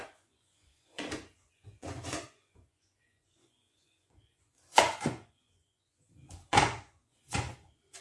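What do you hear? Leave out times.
A series of short knocks and clatters, about eight spread over the stretch, as vegetables and a cutting board are handled on a kitchen counter.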